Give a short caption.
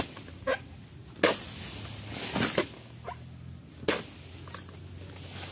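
Oil palm harvesting pole cutting into palm frond bases: about a dozen sharp, irregular chops.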